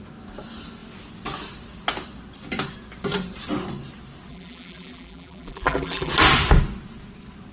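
Kitchen handling knocks on a glass board: a few light taps and clatters, then a louder clatter about five and a half seconds in as the bamboo tray carrying the black dessert mold is set down.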